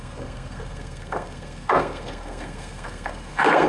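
A few short knocks and clicks from plastic paddleboard fin parts being handled against the board, with a louder scrape or knock near the end.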